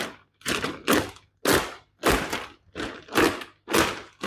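Thin clear plastic mattress wrapping being pulled off and gathered up, crinkling and rustling in quick swishes, about two to three a second.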